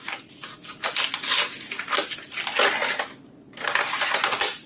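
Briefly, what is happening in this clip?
Black protective packing wrapper being pulled and peeled off a laser printer's imaging (photoconductor drum) unit: crinkling and rustling in irregular bursts.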